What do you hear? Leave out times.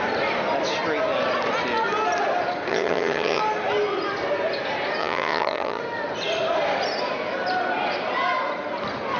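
A basketball dribbled again and again on a hardwood gym floor during live play, with steady crowd chatter echoing around the gymnasium.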